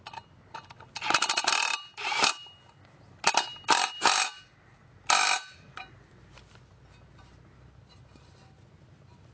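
Cordless Bosch power driver running in several short rattling bursts on the bolt that holds the mower blade to its steel blade-holder disc.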